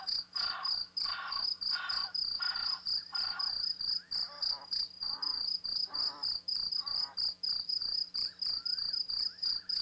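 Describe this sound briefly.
Crickets chirping in a fast, steady, high pulse.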